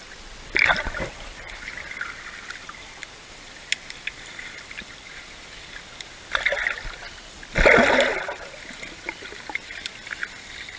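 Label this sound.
underwater splashing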